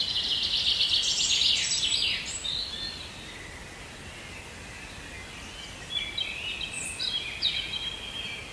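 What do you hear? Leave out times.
Songbirds singing.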